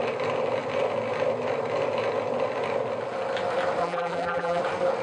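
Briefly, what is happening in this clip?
Corded power drill running steadily, turning the reel of a radial honey extractor through a 3D-printed coupling with a captured bearing on the axle. Its steady hum carries a fast, fine mechanical rattle from the spinning drive.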